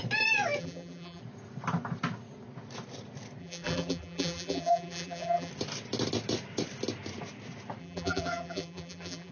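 Granola mix of oats and nuts being tipped out and spread on a paper-lined oven tray: a quick run of clicks, rattles and clatters, busiest in the middle. A few short high-pitched squeals come at the start and again around the middle and end.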